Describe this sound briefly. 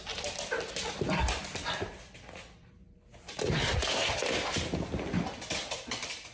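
Siberian husky doing zoomies on a hard floor: claws clattering and scrabbling as he runs and turns, mixed with barks and whines. The noise comes in bursts.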